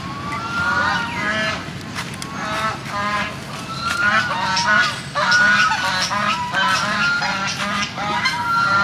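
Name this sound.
animal calls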